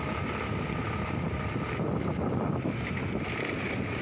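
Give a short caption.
Wind buffeting the microphone over the rumble of tyres rolling on a rough gravel road as a two-wheeler moves along, steady throughout.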